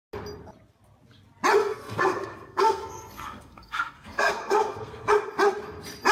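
A dog barking repeatedly: a run of about a dozen loud, short barks starting about one and a half seconds in.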